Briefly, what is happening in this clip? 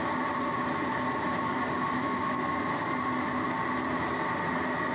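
A steady machine drone with several held tones, unchanging throughout.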